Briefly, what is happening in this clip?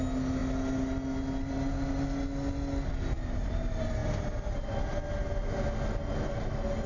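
BMW E30 race car's engine heard from inside the stripped cabin, running hard on track.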